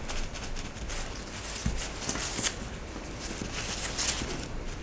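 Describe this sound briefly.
Gloved hands handling and pressing raw pie dough on a silicone baking mat: irregular soft rustling and crinkling of the disposable gloves with small ticks and taps.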